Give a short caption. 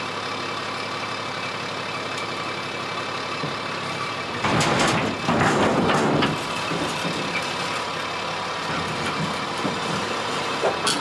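1999 Crane Carrier garbage truck running.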